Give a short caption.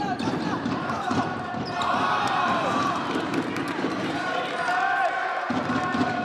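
Live sound of an indoor futsal match: the ball being kicked and bouncing on the wooden court, with voices in the hall throughout.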